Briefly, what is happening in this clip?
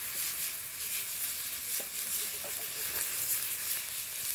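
Sliced beef sizzling in hot oil in a cast-iron skillet as it is stirred with chopsticks.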